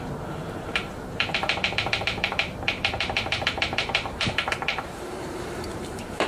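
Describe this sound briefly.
A few single sharp clicks.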